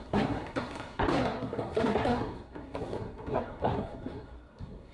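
Irregular knocks, scrapes and rustles of a plastic-wrapped over-the-range microwave being handled and pushed into place against a wooden cabinet, busiest from about one to two and a half seconds in.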